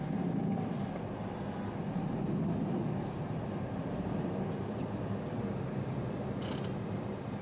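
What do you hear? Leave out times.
Steady low rumble of a car in traffic heard from inside the cabin.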